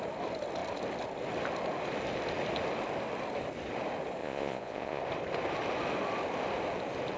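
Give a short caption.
Mountain bike riding downhill on a rough dirt trail: steady wind rush over the bike-mounted microphone mixed with the tyres rolling and rumbling over the ground, with occasional small clicks and rattles from the bike.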